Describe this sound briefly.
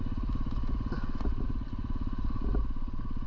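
450 cc single-cylinder four-stroke dirt bike engine running steadily at an even speed, with a few faint clicks over it.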